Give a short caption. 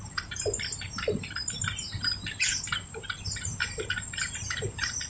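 Yellow bittern chicks begging in the nest: faint, rapid chirps and ticks.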